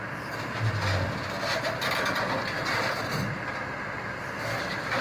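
Heavy machinery running steadily, with a run of clanks and crunching knocks about half a second to three and a half seconds in, from a Kobelco SK200 crawler excavator sitting on a lowboy trailer's steel deck.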